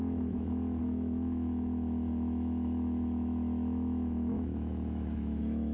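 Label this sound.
ATV engine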